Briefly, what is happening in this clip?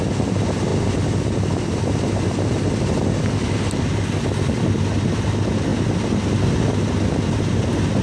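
Car air conditioning running, the dash vent blowing a steady rush of air with a low hum underneath. The system is cooling: the vent air falls from the mid-40s to the mid-30s °F.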